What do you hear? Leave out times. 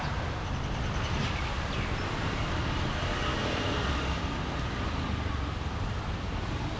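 Steady outdoor din of passing road traffic, a continuous low rumble of engines and tyres, with faint voices of people now and then.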